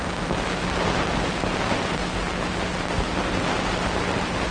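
Steady hiss with a low hum and scattered crackles and clicks, the sharpest about one and a half seconds in: the background noise of a silent archival film transfer, with no sound from the scene itself.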